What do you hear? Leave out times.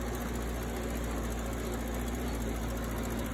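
Heavy diesel engine of earthmoving machinery running hard with a rattling, knocking edge.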